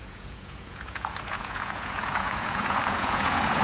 Sound effects > Vehicles
electric vehicle driving by
driving, electric, vehicle